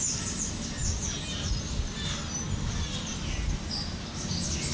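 Small birds chirping faintly in the background, a steady run of short high chirps, over a low rumble of background noise.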